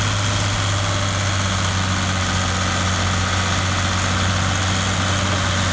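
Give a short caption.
John Deere 4000 farm tractor engine running hard under load as the tractor pulls a weight transfer sled.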